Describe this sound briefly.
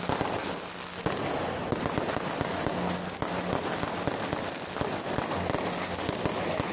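Fireworks going off without a break: dense crackling with frequent sharp bangs.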